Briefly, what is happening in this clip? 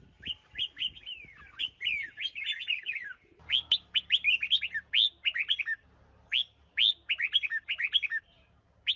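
Red-whiskered bulbul singing: short, quick whistled phrases repeated with brief pauses.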